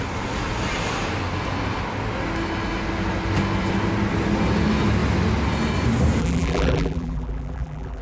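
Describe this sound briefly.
Bombardier Flexity Berlin tram running, heard from on board, with a steady low motor hum under the rolling noise.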